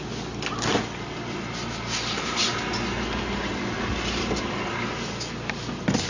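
Refrigerator door opened and a milk carton handled and lifted off the shelf, over a steady low hum. Two sharp knocks stand out, one about half a second in and a louder one near the end.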